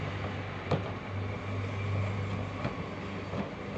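Small concrete mixer running, its rotating drum giving a steady low hum, with a single sharp knock about a second in.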